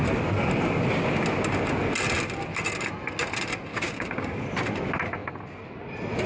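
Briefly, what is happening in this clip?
Foosball in play.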